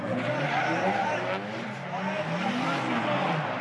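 Gymkhana competition car drifting around the course, its engine revving up and down several times in quick swells, with tyres skidding.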